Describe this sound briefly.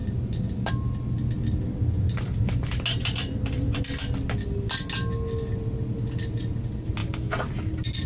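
Metal clinking and knocking of hand work as a Honda K24 engine is fitted to a CD009 transmission through an adapter plate.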